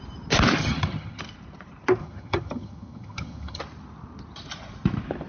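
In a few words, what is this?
shotgun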